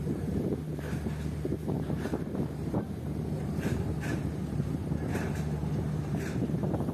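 Strong wind buffeting the microphone over the steady low hum of a ship's engine running at the dock.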